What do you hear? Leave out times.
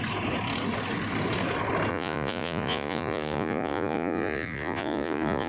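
Diesel engines of a Sonalika tractor and a JCB backhoe loader running.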